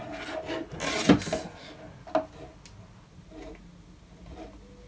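Handling noise as a plastic ruler and a sleeved PSU cable are moved and rubbed against a wooden desk top, with a louder scrape about a second in and a single click about a second later.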